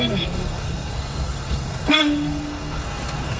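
A vehicle horn toots once about two seconds in, a single steady note just under a second long, over the low, steady running of a vehicle's engine heard from inside the cabin.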